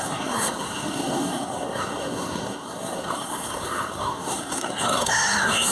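Water birds calling in short squeaky, swooping squawks, scattered at first, then louder and more frequent about four and a half seconds in.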